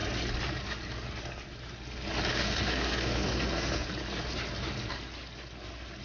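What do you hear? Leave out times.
Beef simmering in its soy-sauce and vinegar marinade in a frying pan: a steady, crackly bubbling hiss that rises and falls in loudness.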